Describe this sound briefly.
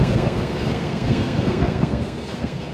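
Fully loaded coal wagons of a freight train rolling past, wheels clattering over the rail joints in a continuous clickety-clack.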